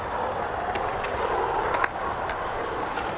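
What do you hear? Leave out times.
Skateboard wheels rolling steadily over concrete, with sharp clacks now and then from tails popping and boards landing.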